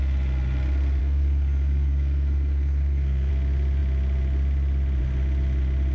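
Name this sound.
excavator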